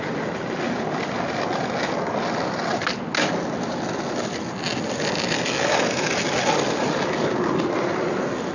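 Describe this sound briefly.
Skateboard with loose trucks and hard wheels rolling on asphalt.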